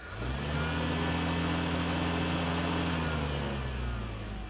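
American Hunter XDE deer feeder's motor spinning its metal spin plate through a timed 3-second feeding cycle: it spins up with a rising hum, runs steadily for about three seconds, then winds down with a falling pitch.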